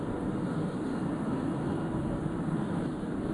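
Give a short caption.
Helicopter with a shrouded fenestron tail rotor running on the ground: a steady, loud turbine and rotor noise with a faint steady whine.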